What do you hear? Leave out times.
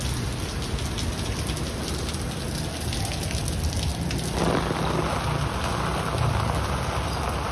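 Heavy rain falling steadily on a street, pavement and parked cars, a dense continuous hiss of drops.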